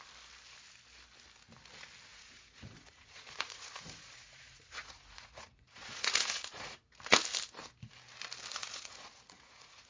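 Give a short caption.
Micro-bead floam being squeezed, folded and pressed by hand, its tiny foam beads crackling and crunching.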